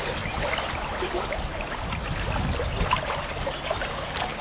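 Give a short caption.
Steady rush and ripple of a shallow river's current, with a low rumble underneath.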